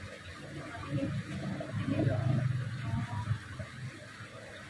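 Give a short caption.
Steady running and splashing of aquarium water from the tank's filter circulation.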